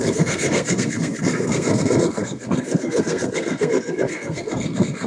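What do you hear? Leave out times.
Wax crayon rubbed back and forth over paper on a board, a continuous scratchy scrubbing as an area is filled in with colour.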